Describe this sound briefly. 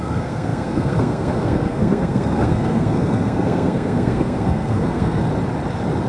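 Steady wind rush buffeting the microphone of a moving motorcycle, mixed with the motorcycle's running engine.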